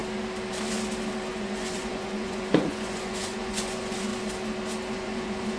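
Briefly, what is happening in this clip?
Aluminium foil crinkling in short bursts as it is pulled open from around a piece of cooked meat, over a steady low machine hum.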